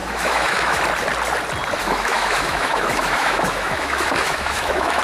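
Water rushing and splashing steadily along the hull of a sit-on-top kayak being paddled, with many small splashes from the paddle strokes.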